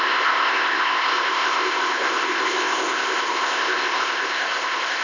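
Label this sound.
power tool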